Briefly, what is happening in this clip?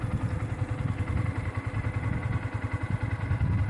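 A small vehicle's engine running steadily while riding along a road, with wind gusting on the microphone.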